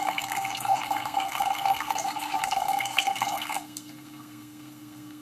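Small AC tabletop-fountain pump running on its priming cycle, pushing liquid through a copper pipe. The stream pours and splashes for about four seconds over a steady whine, then cuts off suddenly.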